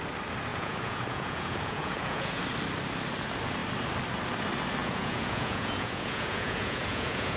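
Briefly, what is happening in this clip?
Heavy rain and traffic on a flooded road.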